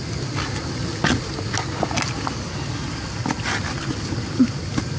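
Baby monkeys eating juicy red dragon fruit: mostly quiet, with about half a dozen short wet clicks and smacks of chewing and biting into the flesh, the sharpest about one and a half seconds in.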